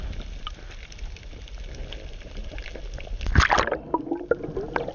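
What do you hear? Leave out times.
Underwater sound picked up by a diver's camera: a steady low rumble of water with stretches of gurgling and churning.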